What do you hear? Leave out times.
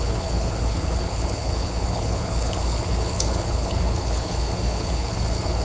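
A steady low hum with a faint high whine runs throughout. Over it come faint trickles and small clicks of liquid being handled as a watering can is worked at a compost tea bucket.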